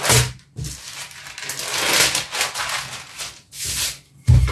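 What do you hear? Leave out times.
Wooden rolling pin rolled back and forth over dough between two sheets of parchment paper: irregular rolling strokes with paper crinkling, and sudden knocks of the pin against the table now and then.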